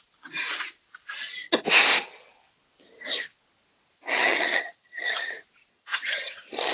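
Heavy breathing during push-ups: a short, noisy puff of breath about every second, with a sharp click about two seconds in.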